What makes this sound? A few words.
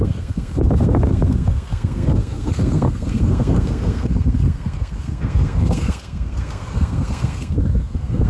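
sailboat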